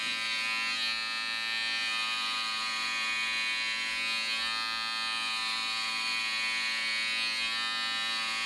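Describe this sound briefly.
Wahl Senior electric hair clippers running with a steady buzzing hum while cutting short, tightly curled hair.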